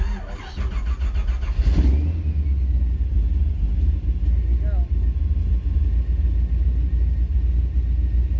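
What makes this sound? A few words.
car engine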